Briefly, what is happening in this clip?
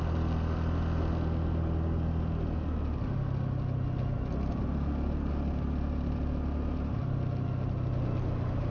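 Honda Navi's 109 cc single-cylinder four-stroke engine running while ridden, its note dropping and climbing again several times as the throttle is eased off and reopened.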